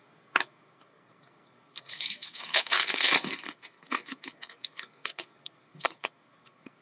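A trading-card pack's wrapper torn open and crinkled for about a second and a half, starting about one and a half seconds in. Then a run of short clicks and ticks as the cards are handled, thinning out towards the end.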